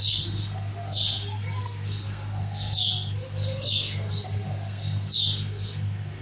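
Caged bulbul giving short, sharp chirps, each falling in pitch, repeated about once a second, over a steady low hum.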